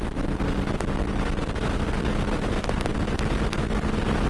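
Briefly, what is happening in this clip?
Indian Chief Bobber's Thunder Stroke 116 V-twin running steadily at highway cruising speed, with heavy wind rush on the microphone.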